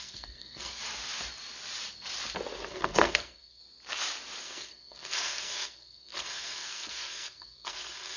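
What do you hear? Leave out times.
Straw broom sweeping across a tatami mat.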